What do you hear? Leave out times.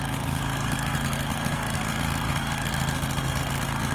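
Engine of an AGT Industrial LRT23 mini track loader running steadily as the machine is driven on its tracks and the loader arm raises and tilts the bucket.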